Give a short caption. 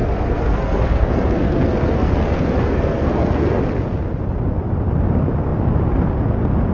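Wind buffeting a handheld camera's microphone during paraglider flight: a loud, steady rumble and rush of air.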